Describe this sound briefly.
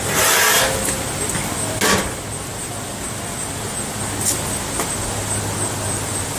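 Large metal stock pots being handled and set down.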